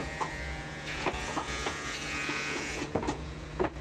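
Electric motor of a woodworking machine running with a steady hum, with several hollow knocks of wooden boxes being handled and set down.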